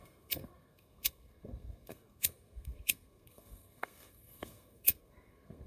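Spinning rod and reel being handled: a run of about eight sharp, irregular clicks and ticks.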